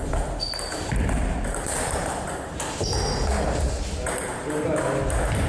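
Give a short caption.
Table tennis ball clicking off the bats and the table in quick, uneven runs during rallies.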